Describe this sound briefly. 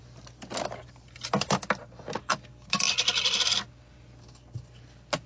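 Scattered clicks and knocks of plastic craft supplies being handled as an oval ink pad is picked up and its plastic lid taken off.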